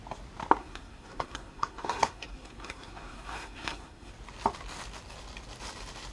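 Small paperboard box being opened and a plastic AC power adapter with its cord lifted out: scattered crinkling rustles and sharp clicks, the sharpest about half a second in.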